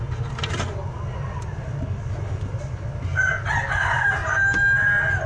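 A rooster crowing once, starting about three seconds in and lasting about two seconds, ending on a long held note.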